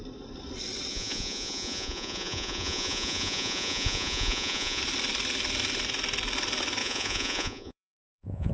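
Radio-controlled model excavator's electric motors and gearing whirring steadily as it swings its bucket and tips soil into a model dump truck. The sound cuts off abruptly about eight seconds in.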